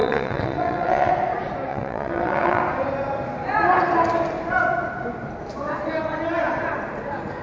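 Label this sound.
basketball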